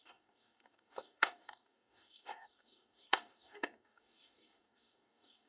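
Sharp plastic clicks and knocks from a Maytag washing-machine timer being handled and worked: two loud clicks about two seconds apart, with a few softer ticks between them.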